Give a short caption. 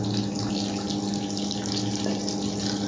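A steady electrical hum in the background, with faint scrapes and light clinks of a serving spoon as thick chicken curry is spooned onto a plate.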